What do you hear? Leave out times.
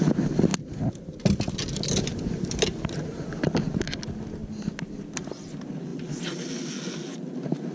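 Clothing rubbing and knocking against a body-worn action camera's microphone, with scuffs and thumps from moving about on a fibreglass boat deck.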